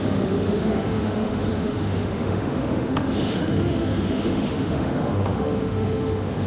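Chalk drawing lines on a chalkboard: a series of short scraping strokes, roughly one a second, with a couple of sharp taps of the chalk against the board.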